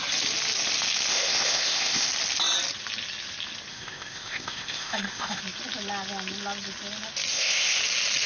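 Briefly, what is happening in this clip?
Aar catfish steaks sizzling as they fry in a little oil in a metal karai, with a spatula stirring and turning them.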